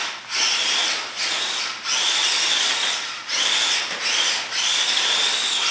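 Grave Digger Trax RC toy truck's small electric drive motor and plastic gearbox whining. It runs in spurts of about half a second to a second and a half, with brief stops between, as the throttle is pressed and let go.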